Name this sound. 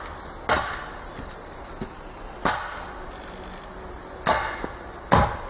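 hand saw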